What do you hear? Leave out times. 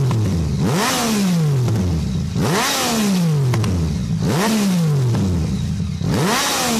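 Yamaha MT-09's inline three-cylinder engine blipped repeatedly at standstill through an Akrapovic Racing Line titanium exhaust, each rev rising and falling quickly.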